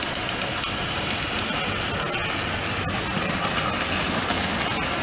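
TOMIX N-scale C55 steam locomotive model running along the track, a steady small-motor whir with scattered light clicks of its wheels over the rail joints, growing slightly louder as it passes close by in the middle.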